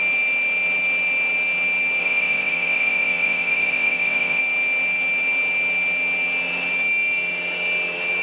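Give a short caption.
PAUL K3U800 multi-rip arbor saw running.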